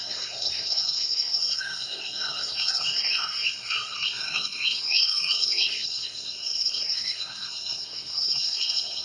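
Outdoor ambience of an insect trilling high in repeated phrases of a second or two, with birds calling; around the middle, a bird gives a quick run of rising chirps, about three or four a second.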